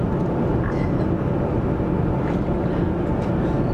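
A steady low engine rumble runs on without a break, with a few faint steady tones in it.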